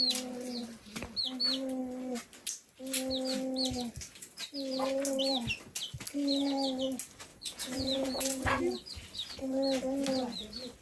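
Chickens calling: high, thin peeps from young chicks over a repeated low, drawn-out call about once a second.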